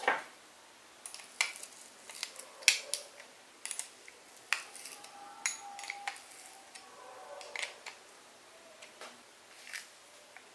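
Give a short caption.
Scattered light clicks and taps of small spinning-reel parts and hand tools being handled on a workbench, irregular and close together.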